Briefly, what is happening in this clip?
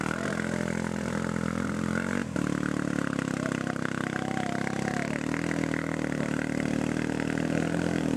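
Quad bike engine revving hard and unevenly, its pitch rising and falling over and over, as the two-wheel-drive quad's wheels spin and churn through deep mud while it is stuck in the bog.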